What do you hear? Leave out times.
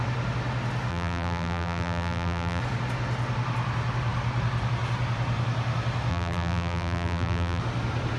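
Steady flight-deck noise of a jet airliner cruising at high altitude: an even rush of air with a constant low hum underneath.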